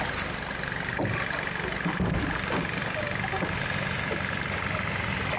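A boat moving along a river: a steady low rumble with water and wind noise, broken by a few short knocks. The loudest knock comes about two seconds in.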